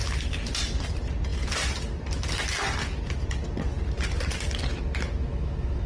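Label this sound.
card pack wrapper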